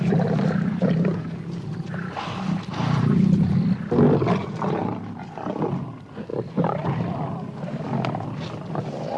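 Lions growling and snarling in a group at a small kill. The growls come in irregular bouts, loudest about three to four seconds in.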